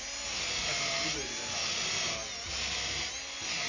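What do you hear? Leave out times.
A power tool's motor running continuously with a whine that wavers up and down in pitch.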